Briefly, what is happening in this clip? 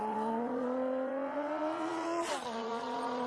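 Sport motorcycle engine accelerating.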